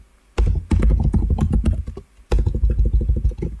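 Typing on a computer keyboard: a quick run of keystrokes, with a short pause about half a second in.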